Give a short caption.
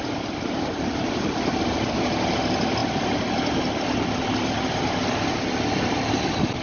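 City road traffic heard from inside a moving vehicle: engines running and steady road noise.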